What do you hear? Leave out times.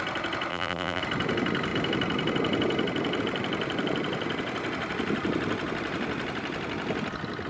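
Single-cylinder diesel engine of a two-wheel walking tractor running steadily under load as its steel cage wheels churn through a flooded rice paddy.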